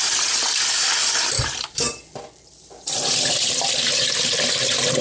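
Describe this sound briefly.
Kitchen tap water running into a stainless steel bowl of shucked oysters as they are swished by hand to rinse them.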